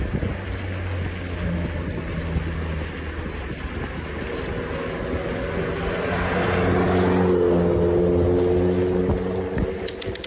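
A car approaching and passing the cyclist: its engine hum and tyre noise build to a peak about seven and a half seconds in and then fade. A few sharp clicks follow about nine and a half seconds in.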